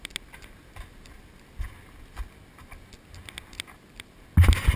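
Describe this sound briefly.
Mountain bike rolling slowly over gravel, with low rumbling and scattered crunching clicks.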